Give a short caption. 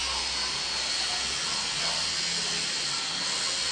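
Electric tattoo machine buzzing steadily as it works on skin.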